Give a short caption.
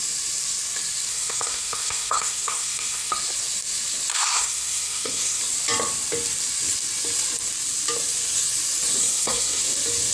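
Chopped onion, garlic and ginger frying in hot oil in a stainless steel pot, a steady sizzle, with a wooden spatula scraping and tapping against the pot as it stirs.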